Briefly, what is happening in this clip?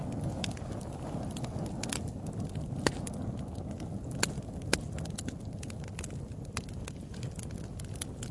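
Fire burning with a steady low rumble of flame, crackling throughout, with a few sharp louder pops scattered through.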